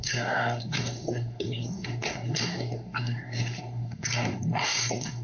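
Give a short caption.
A person eating Samyang spicy instant noodles close to the microphone: chewing, with many short sharp clicks and a few brief noisy bursts. A steady low hum runs underneath.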